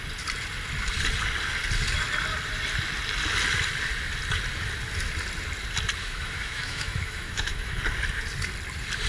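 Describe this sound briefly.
Racing kayak paddled through a shallow rapid: water rushing and splashing around the hull, with short sharp splashes of paddle strokes.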